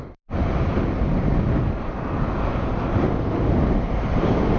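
Wind rushing over the microphone on a moving motorcycle, mixed with engine and road noise. The sound cuts out for a split second just after the start.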